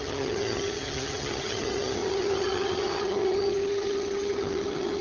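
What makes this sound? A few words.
shop vac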